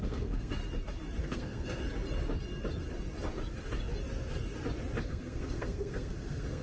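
Puffing Billy narrow-gauge heritage train running along the track, heard from on board: a steady loud rumble with the repeated click of wheels passing over rail joints, and a few brief high squeals.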